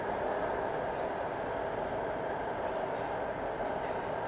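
Santiago Metro Line 6 Alstom AS-14 train running at speed through a tunnel, heard from inside the car: a steady, loud running noise of wheels on rail and traction equipment.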